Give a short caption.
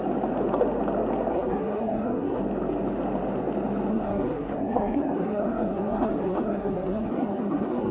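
Steady water noise of a jellyfish aquarium tank: an even rush with a faint low hum underneath and a few faint clicks.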